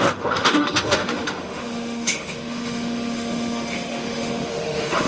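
Hydraulic excavator at work: a quick run of metal clanks about half a second in, then the machine running with a steady tone for about three seconds.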